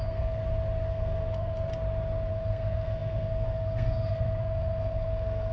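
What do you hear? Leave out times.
Steady machine hum, a constant mid-pitched tone over a low rumble.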